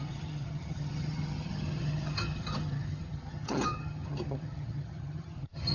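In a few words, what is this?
glass jars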